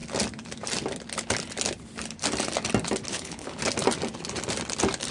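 Clear plastic packaging bag crinkling and crumpling in the hands, irregular crackles as it is squeezed and worked at to get it open.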